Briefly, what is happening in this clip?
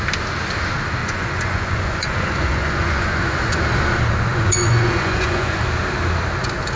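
Metal hand tools clicking and clinking against metal during engine-bay work, with quick runs of clicks, over a steady low rumble of vehicles.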